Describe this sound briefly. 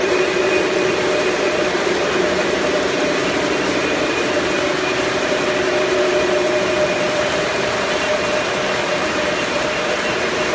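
Steady mechanical drone: a constant, even noise with several unchanging hum tones.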